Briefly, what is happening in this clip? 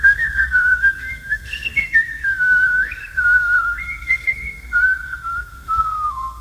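A slow, wavering whistled tune that holds notes and slides between them, over scattered clicks and crackle.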